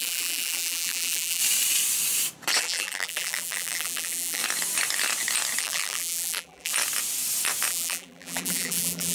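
Aerosol spray can of black undercoat paint hissing in three long bursts, then short broken spurts near the end as the can runs empty.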